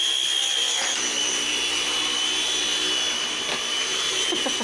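Cordless stick vacuum cleaner running with a steady high whine. About four and a half seconds in there is a quick run of sharp knocks, which is the loudest moment.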